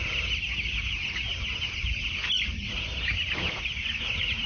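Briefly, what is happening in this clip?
A large flock of chickens clucking and peeping together in a steady, high-pitched chatter.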